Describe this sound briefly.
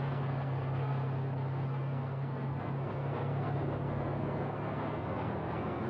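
P-51 Mustang's Merlin V-12 engine at take-off power as the fighter makes its take-off run.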